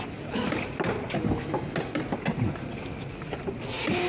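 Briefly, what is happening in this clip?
Irregular wooden clacks of chess pieces being set down on wooden boards and chess clock buttons being pressed, from several blitz games at once.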